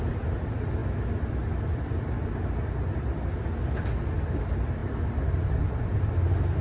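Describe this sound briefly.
Cabin sound of a Mercedes-Benz O530 Citaro single-deck city bus on the move.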